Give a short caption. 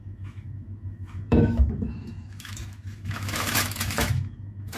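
A spatula scrapes brownie batter out of a stainless steel mixing bowl, with the bowl clattering and knocking against the baking sheet several times.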